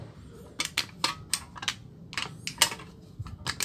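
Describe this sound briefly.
Thin copper foil sheet, salvaged from the back of a phone LCD, crinkling and crackling as it is bent and shaped by hand, in a stream of irregular sharp crackles.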